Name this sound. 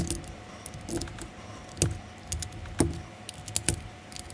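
plastic bricks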